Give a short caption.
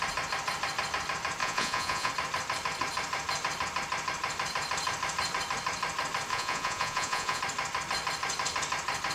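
Wilesco D6 toy steam engine running steadily under its own steam.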